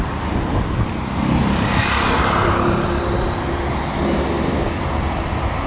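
Road traffic noise with a heavy low wind rumble on the microphone. It swells for a moment about two seconds in, and a faint steady hum comes in near the middle.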